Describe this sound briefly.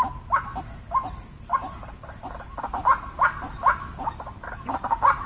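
White-breasted waterhen calling.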